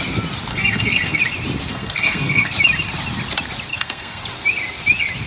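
A dressage horse moving on the sand arena, its hoofbeats soft and muffled under a low uneven rumble, while a songbird chirps in short bursts of quick notes four or five times.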